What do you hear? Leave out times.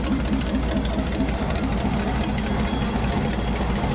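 Off-road race buggy's engine idling at low revs as it creeps past, a loud, rapid, even pulsing throughout.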